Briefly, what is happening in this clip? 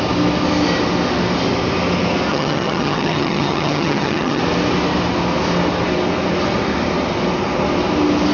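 Steady drone of heavy machine-shop machinery, with vertical turning lathes running, steady hum tones and a few faint ticks over it.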